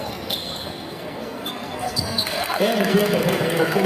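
Basketball game on a hardwood gym floor: a ball bouncing and short, high sneaker squeaks, with indistinct voices from about three seconds in.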